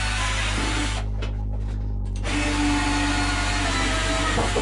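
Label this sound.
drill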